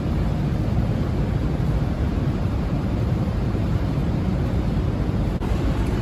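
Steady low rumble of the passenger ship Salvia Maru under way, heard from its open deck, with wind on the microphone.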